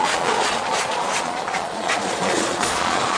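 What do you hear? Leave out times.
A metal electric range scraping along a concrete driveway as it is shimmied and dragged.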